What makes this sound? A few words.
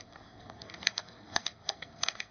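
action figure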